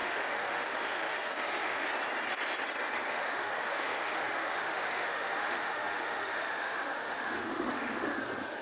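Heavy rain pouring down steadily on a flooded street, a constant rushing hiss of downpour and running floodwater.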